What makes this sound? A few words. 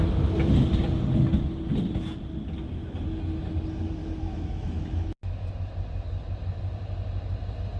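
diesel locomotive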